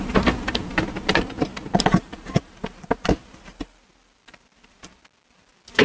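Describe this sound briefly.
Small objects being handled and set down: scattered clicks and light knocks.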